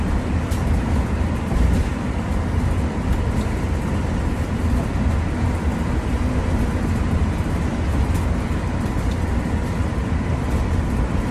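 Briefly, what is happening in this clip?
Steady low rumble of a motorhome cruising at highway speed, heard inside the cab: engine and drivetrain drone with tyre noise on wet pavement.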